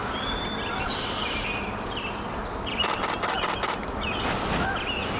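A rapid run of camera shutter clicks, six or seven in about a second, starting a little after two and a half seconds in, from a camera shooting in burst mode. Faint bird chirps are heard in the background.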